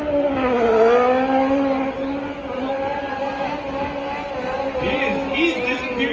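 Race car engine held at high revs through a tyre-smoking burnout. Its pitch dips about a second in, then holds steady.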